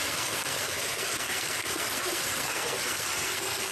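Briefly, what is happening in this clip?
Spring water running and trickling over rocks and through a catch box's stainless steel mesh plates, pouring off its outlet.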